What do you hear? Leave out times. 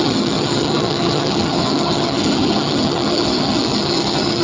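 Steady hiss with a low hum from a stationary steam-hauled train standing at the platform.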